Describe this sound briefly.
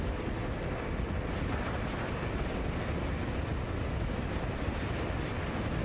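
Steady rush of wind and road noise from a Honda VTR250 motorcycle cruising at about 100 km/h on the expressway. The V-twin engine runs under the wind on the microphone, with no change in pitch.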